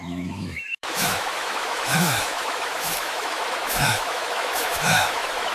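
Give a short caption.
A low, drawn-out growling rumble.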